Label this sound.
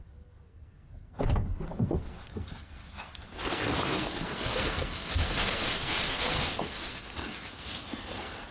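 car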